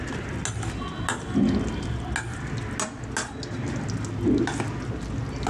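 Metal spoon stirring chopped spinach and water in a stainless steel bowl, the spoon clinking sharply against the bowl's side seven times.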